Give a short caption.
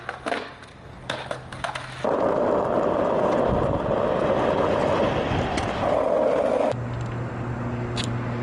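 Skateboard wheels rolling on asphalt and concrete, with many sharp clacks of the board popping, landing and slapping the ground.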